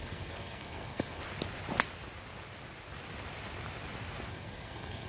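Steady rain falling, with a few short sharp ticks, the loudest about two seconds in.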